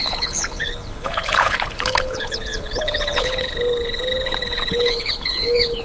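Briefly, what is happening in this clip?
Several wild birds singing and calling together.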